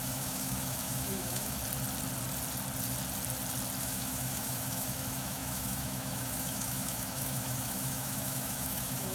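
Food sizzling steadily in a frying pan, under a constant low hum.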